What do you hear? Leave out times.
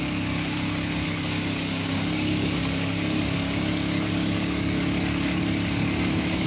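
Motorcycle engine of a tricycle (motorcycle with sidecar) running steadily while riding along the road, with wind and road noise over it.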